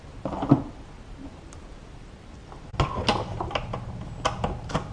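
Hand tools and plastic intake parts being handled under the hood: a single knock about half a second in, then from about three seconds a run of separate sharp clicks and knocks.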